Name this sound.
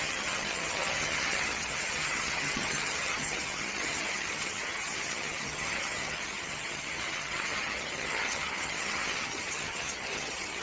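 rainstorm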